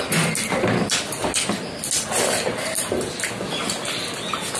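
Close-up wet chewing and lip-smacking of people eating chicken curry and rice by hand, in irregular clicks and smacks a couple of times a second.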